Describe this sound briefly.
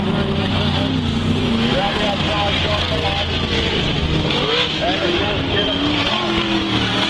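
Several sprint car V8 engines running on a dirt oval, their pitch rising and falling as the cars accelerate and back off around the turns.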